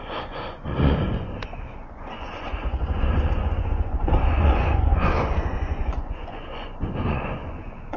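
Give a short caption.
Close, muffled breathing of a rider in a helmet, over a faint steady low rumble.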